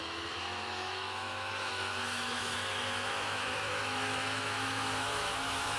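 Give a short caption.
Pulling tractor's engine revving up as it launches with the weighted sled.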